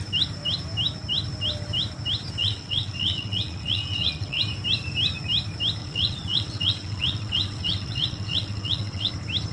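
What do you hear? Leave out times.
Small bird chirping.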